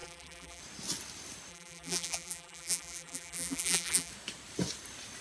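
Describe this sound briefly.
Scattered crackling of footsteps in dry leaf litter and twigs.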